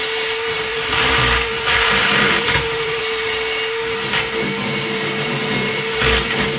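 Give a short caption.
Cordless drill spinning a wire brush against the rusty steel floor of a school bus: a steady high motor whine with scratchy grinding that swells each time the brush is pressed into the rust.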